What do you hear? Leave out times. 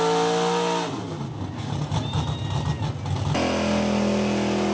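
Lifted mega-truck engines revving hard under load while pulling a weight-transfer sled in a wheelstand, the engine pitch swinging up and down as the trucks bog and rev. Several runs are cut together, so the engine note changes abruptly a few times.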